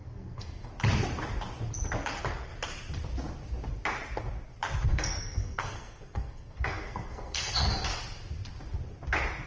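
Table tennis rally: the celluloid-type ping-pong ball is struck back and forth by rubber-faced paddles and bounces on the table, a quick run of sharp pinging clicks at irregular intervals of about half a second.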